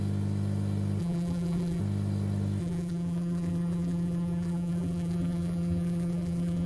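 Steady low electrical hum of running aquarium equipment, one even drone that does not change.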